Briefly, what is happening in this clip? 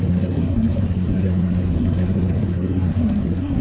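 Inside a DR2900/3000 diesel railcar running at speed: a steady low drone from the underfloor diesel engine, with the running noise of the train under it.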